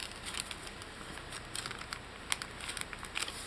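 Paper rustling and crinkling as a small card is handled and slid into a paper pocket of a handmade tea-dyed paper journal, with scattered light taps and clicks, the sharpest about two and a half seconds in.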